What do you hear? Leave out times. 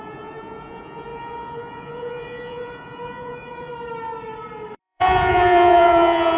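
Outdoor civil-defense warning siren wailing, a tornado warning.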